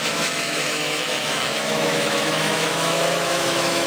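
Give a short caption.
Engines of several two-stroke racing scooters running hard at high revs. Their pitches overlap and rise and fall in steps with throttle and gear changes.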